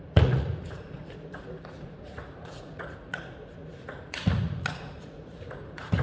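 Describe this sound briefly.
Table tennis rally: the celluloid ball clicking off rackets and table in a quick, irregular run of sharp ticks.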